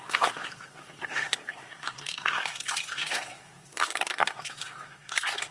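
Hands scooping wet gravel out of a water-filled rock pothole: irregular splashing and sloshing, with water dribbling off each handful as it is lifted and thrown out.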